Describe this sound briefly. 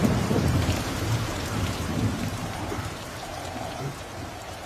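Rain falling with low rumbles of thunder.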